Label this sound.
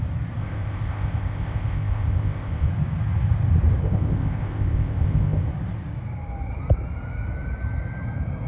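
siren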